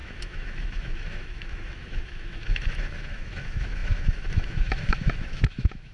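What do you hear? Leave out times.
Specialized Enduro mountain bike descending at speed: wind buffeting the action-camera microphone, tyres rumbling on wet tarmac and grass, and the bike rattling, with sharper knocks over rough stretches.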